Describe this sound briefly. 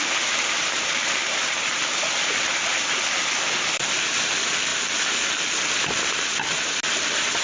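A cleaver slicing galangal on a wooden chopping board.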